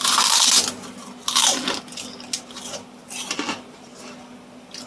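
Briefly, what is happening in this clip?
Crisp puffed crackers (kerupuk) crunching as they are bitten and chewed.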